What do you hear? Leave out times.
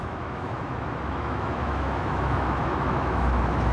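A road vehicle passing close by.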